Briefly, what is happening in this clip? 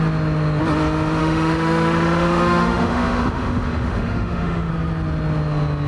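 Triumph Street Triple 765 RS's three-cylinder engine under way from the rider's seat.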